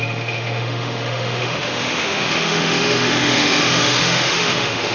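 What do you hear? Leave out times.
A motor vehicle's engine running as it passes.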